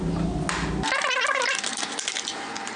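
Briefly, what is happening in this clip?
Plastic bottom cover of an HP Notebook 15 laptop being set back onto the chassis and pressed into place: handling noise.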